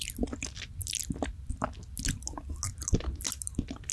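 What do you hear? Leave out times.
Close-miked mouth sounds of chewing soft, fudgy planet chocolate.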